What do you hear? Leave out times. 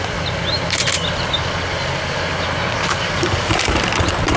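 Outdoor ambience: a steady low rumble like distant traffic.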